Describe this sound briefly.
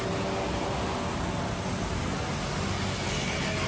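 Road traffic with motor vehicle engines running steadily close by.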